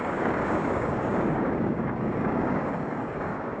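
Steady wind rushing over a head-mounted camera's microphone while skiing downhill at speed.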